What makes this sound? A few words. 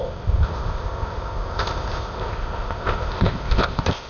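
cricket ball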